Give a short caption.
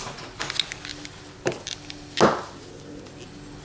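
Handling noise of silver coins in plastic capsules and slabbed silver bars being set down and picked up: a few sharp clacks.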